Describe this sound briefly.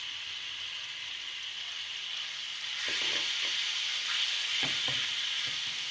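Marinated chicken pieces hitting hot oil in a non-stick frying pan.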